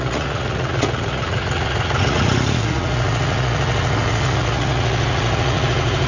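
John Deere 5050D's three-cylinder diesel engine running at idle. About two seconds in its pitch shifts, and it then runs on as a steadier hum.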